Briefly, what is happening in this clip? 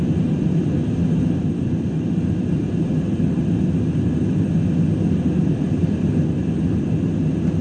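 Airliner cabin noise in flight: the engines and rushing air make a steady low rumble inside the cabin, with a faint steady high whine above it.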